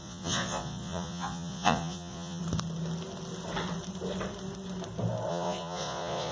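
Rice, onion and spices frying quietly in a non-stick kadai, with a few scrapes and taps of a wooden spatula against the pan.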